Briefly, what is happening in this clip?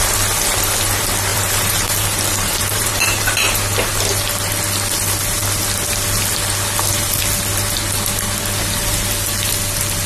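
Sliced onions frying in hot oil in a kadhai, a steady crackling sizzle, stirred with a wooden spatula.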